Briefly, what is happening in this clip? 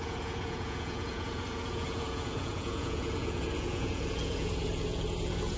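Pickup truck engine idling steadily.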